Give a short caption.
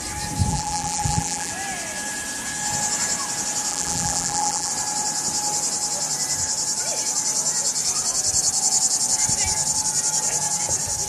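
Cicadas singing in the trees.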